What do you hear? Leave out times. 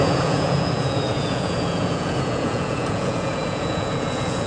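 Tatra 815 8x8 truck's diesel engine working hard as the truck crawls slowly through deep mud. A high whine rises and falls over it, and there are several short sharp sounds.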